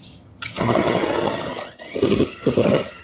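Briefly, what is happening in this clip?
Electric hand mixer whipping egg whites (meringue with vanilla) toward stiff peaks.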